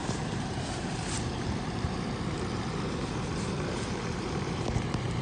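Steady low engine rumble in the background, with a couple of sharp clicks about four and a half seconds in.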